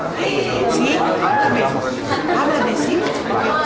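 Indistinct chatter of several people talking at once, many voices overlapping.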